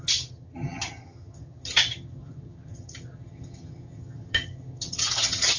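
Kitchen handling noises: several sharp clicks and knocks, then about a second of rustling and clatter near the end, over a steady low hum.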